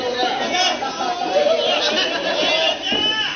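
Several voices talking and calling out over one another: chatter with no single clear speaker.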